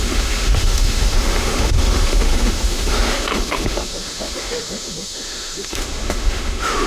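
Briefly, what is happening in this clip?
Niner Jet 9 RDO mountain bike riding dirt singletrack, heard from the bike: tyres running over dirt and rock, many sharp clicks and rattles from the bike over bumps, and wind on the microphone.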